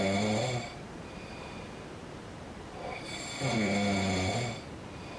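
A sleeping man snoring: two long snores, one at the start and another about three seconds later.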